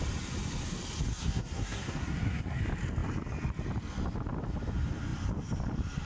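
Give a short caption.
Ultraviolette F77 electric motorcycle on the move: a loud, steady rush of wind and road noise, with a faint whine that rises in pitch a few times.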